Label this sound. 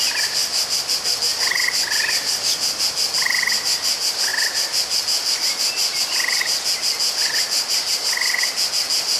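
frog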